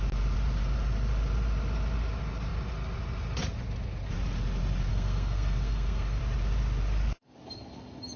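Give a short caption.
Laden truck's diesel engine running as it drives off, heard from inside the cab.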